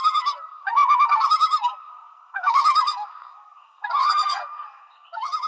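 Common loon giving its tremolo call, a quavering, laughing call repeated about five times, each phrase lasting under a second.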